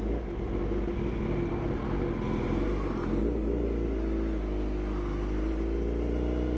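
Kawasaki Ninja ZX-10R superbike's inline-four engine running on the move. Its note sags a little about midway and picks up again near the end.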